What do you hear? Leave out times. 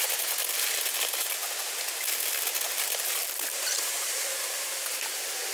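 Loose hemp bedding rustling and crackling as it is poured from a plastic bag into a chicken coop and spread by hand.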